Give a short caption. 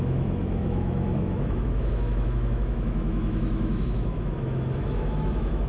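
Engine of a GAZ-69 offroad special running hard under load while driving over rough dirt terrain, heard from the open cab, its note rising and falling repeatedly as the driver works the throttle.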